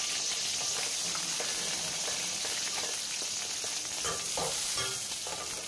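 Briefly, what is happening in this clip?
Chopped shallots dropped into hot oil in an aluminium wok.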